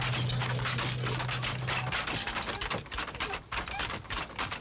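Wooden handlooms clattering: rapid, irregular clacks, with a steady low hum for the first two seconds and short high squeaks from about three seconds in.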